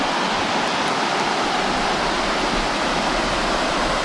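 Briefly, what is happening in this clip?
Steady rush of water running down a concrete dam spillway. Three brief knocks stand out over it, the last the loudest.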